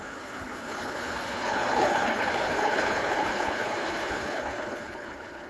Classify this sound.
Soundscapes > Urban